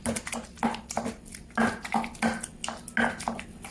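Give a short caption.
Stone pestle mashing avocados in a volcanic-stone molcajete mortar: a run of irregular knocks and scrapes of stone on stone as the fruit is crushed.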